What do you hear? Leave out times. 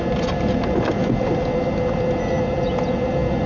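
Steady outdoor background with a constant hum and scattered clicks and knocks.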